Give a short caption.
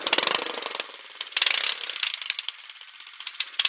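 Degoverned Predator 212 single-cylinder four-stroke engine with a high-compression head and new 18 lb valve springs, test-fired.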